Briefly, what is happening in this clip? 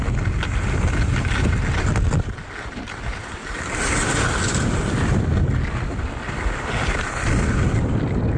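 Wind rumbling on the microphone of a skier's camera during a downhill run, with the hiss and scrape of skis on hard, wind-packed snow.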